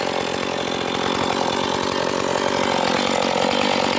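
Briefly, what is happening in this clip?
Stihl chainsaw cutting dry black locust logs at full throttle, the engine pitch dipping and recovering as the chain bites.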